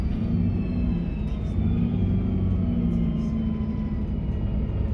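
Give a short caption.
Interior sound of a MAN NG313 articulated bus under way.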